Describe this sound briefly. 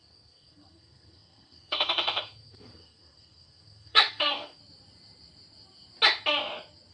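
A steady high trill of crickets or other insects.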